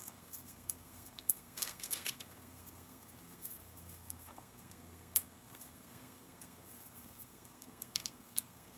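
LEGO minifigure parts being snapped together and small plastic pieces handled: scattered light clicks and rattles, the sharpest single click about five and a half seconds in.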